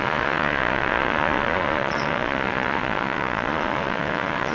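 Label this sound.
traffic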